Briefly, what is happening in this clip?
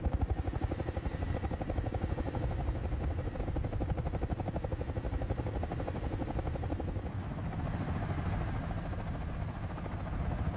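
Heavy-lift helicopter rotor chop: a rapid, even beating over a deep rumble.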